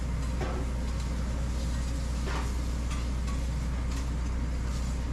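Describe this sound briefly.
Metal spatula clinking and scraping on a steel flat-top griddle a handful of times at irregular intervals, with sizzling from meat and mushrooms on the plate. Under it runs a loud, steady, low machine hum from the food truck's equipment.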